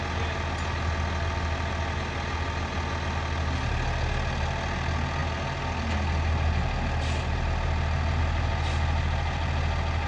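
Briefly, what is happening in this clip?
Diesel engine of a bale-squeeze loading machine running steadily.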